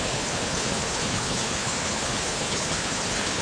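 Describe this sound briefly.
Sea surf washing against a rocky shore: a steady, even hiss of small breaking waves.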